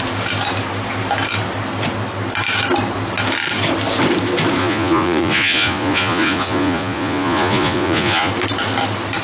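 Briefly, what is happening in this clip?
Whole spices dropping into hot oil in a pot, with scattered small ticks and crackles.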